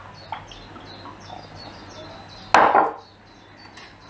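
A glass olive-oil bottle set down on a stone kitchen worktop: one sharp knock about two and a half seconds in, dying away within half a second.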